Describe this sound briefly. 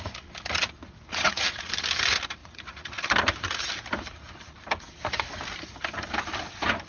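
White tissue paper in a sneaker box being unfolded and crumpled by hand, rustling and crackling in irregular bursts.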